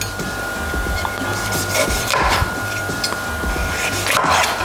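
Kitchen prep on a wooden board: a utensil scraping and rubbing, with sharp knocks near the start, about two seconds in and about four seconds in.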